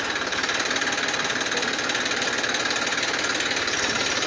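Massey Ferguson 241 DI tractor's three-cylinder diesel engine running steadily close by, with an even, rapid clatter.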